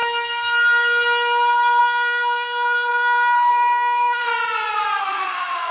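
A loud siren-like tone holding one steady pitch, then sliding slowly down in pitch from about four seconds in, like a siren winding down.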